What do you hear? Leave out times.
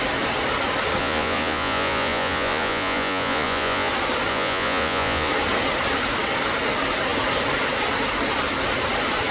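Heavy rain pouring down steadily onto trees and foliage, an even rushing hiss with no let-up.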